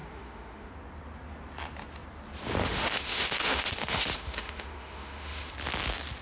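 Handling noise of a phone being picked up and repositioned: a cluster of knocks and rubbing on the microphone, then one more knock a little later, over a low steady hum.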